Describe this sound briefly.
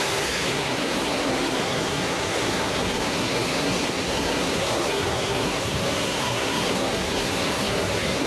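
Self-service car wash pressure-washer lance spraying a car wheel and tyre.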